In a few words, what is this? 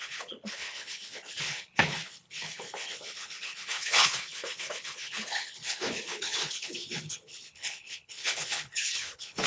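knife cutting foam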